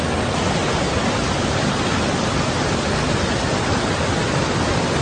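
Heavy rain pouring down steadily on a street, an even hiss.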